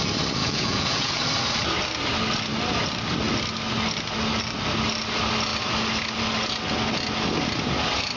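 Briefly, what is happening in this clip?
Keck-Gonnerman steam traction engine running while belted to a sawmill.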